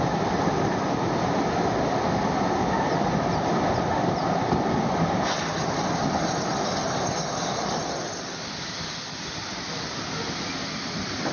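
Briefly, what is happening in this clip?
Heritage railway carriage running along the track, heard from inside the coach: a steady rumble with wheels clicking over the rail joints.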